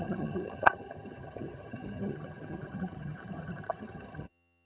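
Underwater sound picked up by a submerged camera: muffled low rumbling and gurgling, with two short sharp clicks. It cuts off suddenly near the end.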